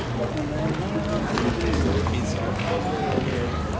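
Distant voices of players and spectators at a baseball field, several people talking and calling out at once with no clear words, over a low steady hum.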